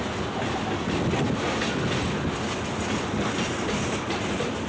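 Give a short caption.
Freight train cars, mostly covered hoppers, rolling steadily past: a continuous rumble of steel wheels on rail with rapid clicking as the wheels cross rail joints.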